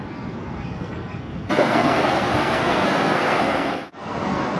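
River water rushing over rocks in a small rapid, a loud steady rush that starts abruptly a little under two seconds in and cuts off sharply about a second before the end. Around it, a quieter outdoor noise bed with a few faint short chirps.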